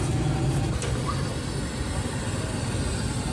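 Busy street traffic: a steady rumble of passing vehicles, with a couple of faint clicks about a second in.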